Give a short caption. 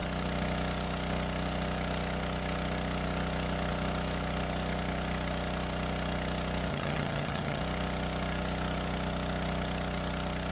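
Engine-driven water pump running steadily while it draws water out of a lake.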